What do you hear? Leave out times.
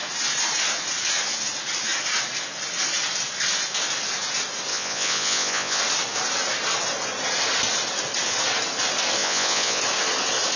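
Hail and heavy rain pelting down: a dense, steady hiss of rain packed with many sharp ticks of hailstones striking.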